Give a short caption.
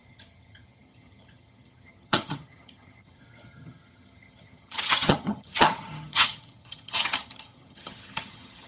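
A metal fork beats oil and chopped parsley in a ceramic bowl in quick scraping, clinking strokes.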